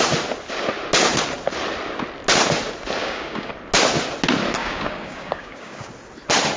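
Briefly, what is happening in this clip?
Consumer aerial fireworks bursting overhead.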